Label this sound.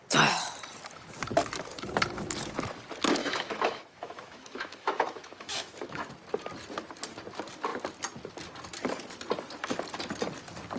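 water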